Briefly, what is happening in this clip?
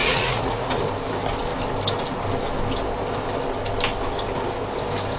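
Tap water running and splashing into a steel bowl as hands rinse a beheaded saury, with drips and small clatters.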